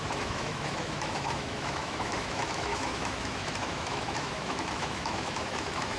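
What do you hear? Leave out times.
Steady rain with drops ticking on hard surfaces.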